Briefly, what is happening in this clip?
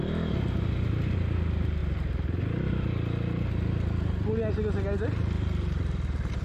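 Dirt bike engine running as the bike rides over a gravel track.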